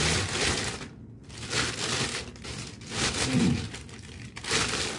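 Thin plastic packaging bag crinkling and rustling as it is handled around a black leather sling bag, in several bursts with short pauses between.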